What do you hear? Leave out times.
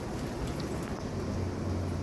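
Chilla batter sizzling in oil and butter in a nonstick kadhai.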